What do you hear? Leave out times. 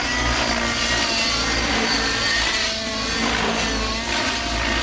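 Align T-Rex 700N radio-controlled helicopter flying 3D aerobatics: its nitro glow engine whines and its rotor blades swish, the pitch sliding up and down again and again as it manoeuvres and sweeps past.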